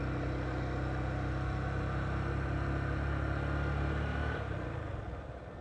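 Motorcycle engine running at a steady low speed while riding, with a constant even note; it fades away over the last second or so.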